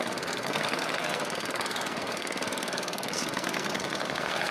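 An engine running steadily nearby with a fast, even knocking beat.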